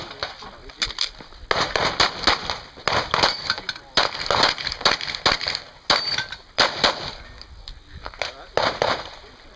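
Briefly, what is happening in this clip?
Handgun shots fired in rapid strings of several, with short pauses between strings, as a competitor runs a practical shooting stage.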